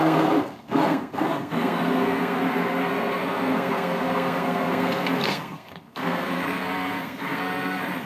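Hand-held stick blender running in a pot of thick tomato soup, puréeing it: a few short pulses at first, then a steady motor whine, a brief stop about five and a half seconds in, and on again.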